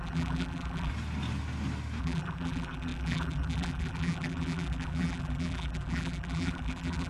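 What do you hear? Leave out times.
Tractor engine running at a steady speed, a deep, even drone.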